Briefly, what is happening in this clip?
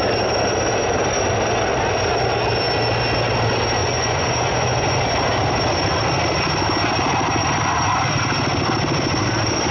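Sikorsky S-64 Air-Crane heavy-lift helicopter hovering low while it draws water up its snorkel hose to refill. The turbines give a steady high-pitched whine over the rapid beat of the rotor.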